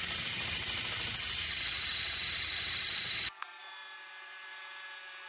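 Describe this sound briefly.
Lego buggy motor driving two Lego pneumatic pumps, running with a steady mechanical whirr and a high whine that grows stronger as it works.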